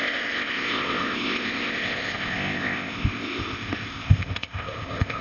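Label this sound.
dirt bike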